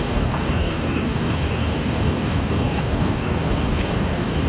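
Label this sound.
river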